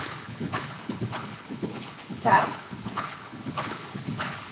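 Horse hoofbeats on the sand footing of an indoor riding arena, a steady rhythm of a little under two strikes a second.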